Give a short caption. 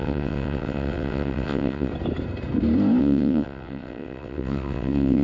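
Two-stroke dirt bike engine running under the rider on the trail, revving up in short repeated bursts.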